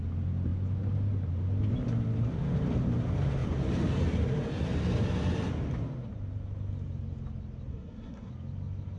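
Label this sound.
4WD vehicle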